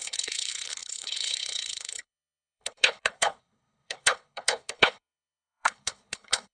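Small magnetic balls clicking against each other. For about two seconds there is a dense rattle of many tiny clicks. After a short gap comes a string of sharp single and paired snaps as balls click together one by one.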